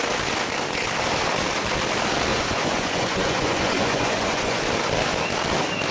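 A 200-shot string of Thunder firecrackers going off in a rapid, unbroken crackle of bangs that thins out about six seconds in, leaving a few scattered pops. A thin high tone, falling slightly in pitch, comes in near the end.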